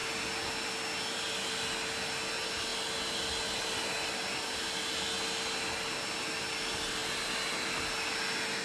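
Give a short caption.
Numatic Henry cylinder vacuum cleaner running steadily on carpet, its motor holding one steady hum under a rush of air. The air note swings up and down in pitch now and then as the floor nozzle is pushed back and forth.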